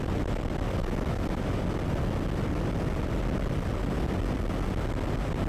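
Steady rush of wind and road noise with the low hum of a Bajaj Dominar 400's single-cylinder engine, cruising at about 100 km/h behind a windshield.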